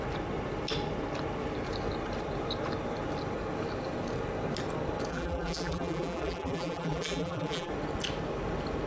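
A person chewing soft, chewy Korean rice cakes (tteokbokki) with the mouth closed. Several sharp little clicks are scattered through, the loudest near the start and about half a second in.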